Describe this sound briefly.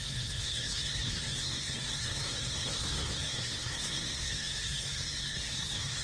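A steady, high-pitched chorus of insects, with three sharp clicks spread through it.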